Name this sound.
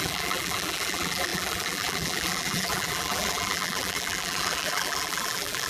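model train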